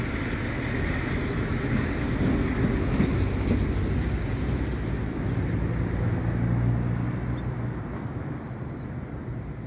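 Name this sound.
traffic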